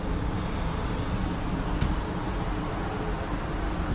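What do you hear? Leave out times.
Compressed-air paint spray gun with a gravity-feed cup hissing as it sprays paint onto a car door.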